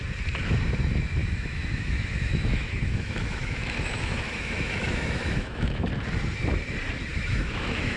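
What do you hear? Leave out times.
Mountain bike descending a dirt singletrack at speed, with wind rushing over the camera microphone and tyres rolling over the dirt. A high buzzing comes and goes over the rush.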